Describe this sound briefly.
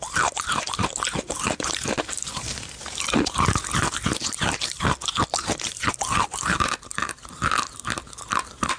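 Hard white chalk chunks bitten and chewed right at the microphone: dense, continuous crunching made of many sharp cracks.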